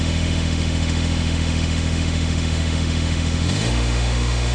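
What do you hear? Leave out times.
Mini excavator engine running steadily to test a newly fitted one-wire alternator.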